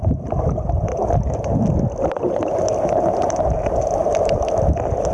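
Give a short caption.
Muffled underwater water noise picked up by a submerged camera.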